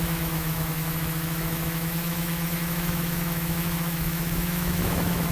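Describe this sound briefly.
Quadcopter's electric motors and propellers humming steadily, the pitch swinging down and up a few times as the craft adjusts its flight.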